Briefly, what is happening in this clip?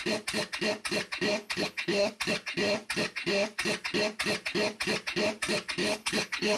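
Briggs & Stratton single-cylinder engine converted to a steam engine, running on compressed air.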